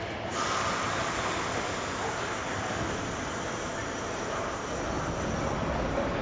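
Vintage R7A subway car at the head of an R1/9 train starting to pull out of the station. A sudden hiss of air begins about half a second in and lasts, with the steady running noise of the car's motors and wheels underneath, rising slightly as it gets under way.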